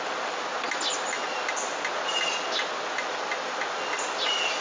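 Steady outdoor hiss with birds chirping now and then, light irregular ticks, and a sharp double click about a second in.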